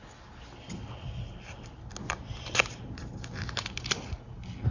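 Paper cupcake liner being peeled off a cupcake by hand: faint paper rustling with a few sharp little clicks, the sharpest about three seconds in.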